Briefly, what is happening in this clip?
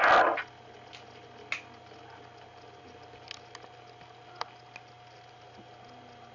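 E-cigarette being vaped.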